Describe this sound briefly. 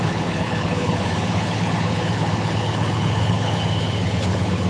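Freight train tank cars rolling past: a steady, loud low rumble of steel wheels on the rails, with a faint high squeal drifting slowly in pitch.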